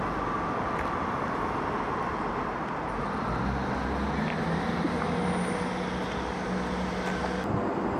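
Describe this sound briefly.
Class 158 diesel multiple unit pulling away.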